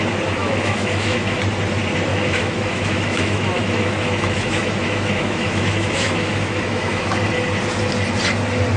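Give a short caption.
Knife tapping on a plastic cutting board as lemons are sliced.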